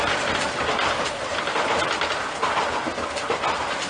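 Kanbara Railway Moha 41 electric railcar running, heard from the front of the car. The wheels strike the rail joints in double clicks a little under once a second, over a steady rumble.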